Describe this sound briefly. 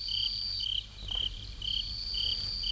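Crickets chirping.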